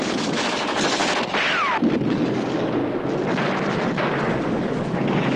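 Battle sounds: continuous rapid machine-gun and rifle fire, with a whistle falling in pitch about one and a half seconds in.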